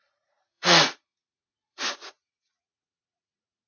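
A person sneezing once, loudly, about a second in, followed a second later by a shorter, weaker double burst of breath.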